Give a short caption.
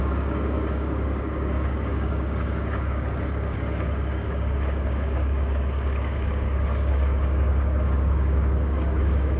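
Class S14 diesel multiple unit train climbing a steep grade, its engines running steadily under load.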